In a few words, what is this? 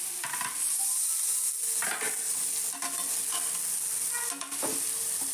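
frying food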